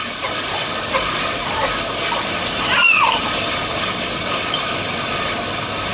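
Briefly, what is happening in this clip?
Heavy cleaver chopping garlic on a thick wooden chopping block: a few single sharp chops.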